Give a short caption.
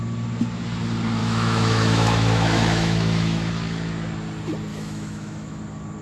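Two motor vehicles passing by on a road, one after the other: each engine sound swells up and fades away.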